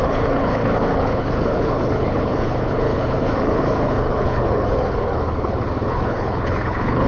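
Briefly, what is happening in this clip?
2017 Yamaha Grizzly 700 ATV's single-cylinder engine running steadily as it is ridden along a trail, with a couple of faint clicks.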